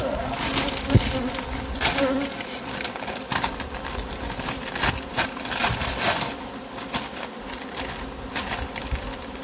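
A colony of honeybees buzzing steadily over the open frames of a hive, with the intermittent crinkling of a plastic sheet and a plastic-wrapped pollen patty being laid over the top bars.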